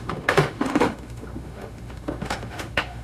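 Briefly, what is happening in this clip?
A quick run of sharp clicks and knocks of hard objects.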